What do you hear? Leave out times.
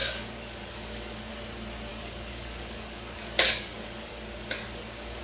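Steady low mechanical hum.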